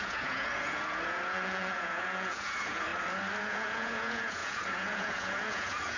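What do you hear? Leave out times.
Turbocharged engine of an off-road racing buggy under hard acceleration, heard from inside the cockpit.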